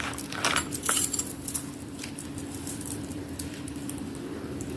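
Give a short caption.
Unakite stone chip beads clicking and beading wire rustling as three strands are worked through a large ball bead.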